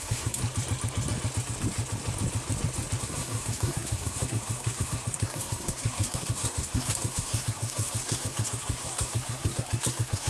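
Small motorcycle engine running at low speed while being ridden, an even, steady low putter. A brief louder knock near the end.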